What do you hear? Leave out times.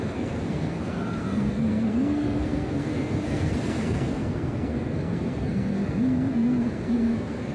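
Ocean surf washing on a sandy beach, a steady rush of waves with some wind on the microphone. Faint pitched sounds waver in the background.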